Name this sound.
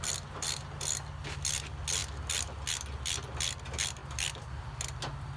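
ratchet wrench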